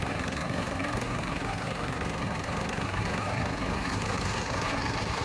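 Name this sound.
tractor engine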